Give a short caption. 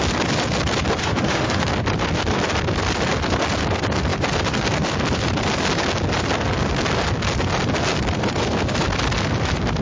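Wind rushing over the microphone of a camera on a moving motorcycle, a loud steady noise with the bike's running engine and road noise beneath it.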